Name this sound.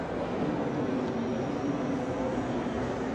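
crowd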